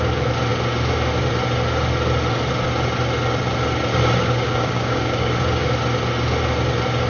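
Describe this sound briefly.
A steady, unchanging hum made of several held tones, with no rhythm and no change in level.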